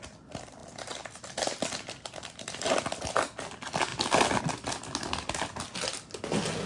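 Foil wrapper of a 2020 Topps WWE Chrome trading card pack crinkling as it is torn open by hand: a continuous run of crackles, loudest midway.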